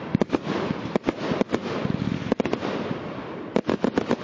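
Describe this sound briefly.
Professional fireworks display.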